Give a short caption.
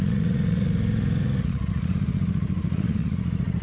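2020 Aprilia RS660's parallel-twin engine through a Mivv aftermarket exhaust, running at low revs while the bike creeps along at walking pace.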